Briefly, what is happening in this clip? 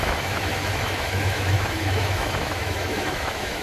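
Passenger train running along the track, heard from inside a carriage: a steady low rumble from the wheels and running gear.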